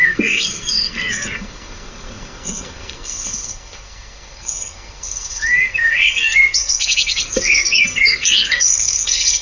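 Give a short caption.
Songbirds singing.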